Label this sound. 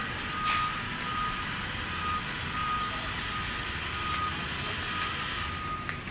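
reversing alarm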